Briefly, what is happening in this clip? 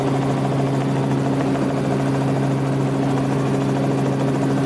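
Helicopter in level flight, heard from aboard: a steady, unchanging drone of engine and rotors with a constant pitch.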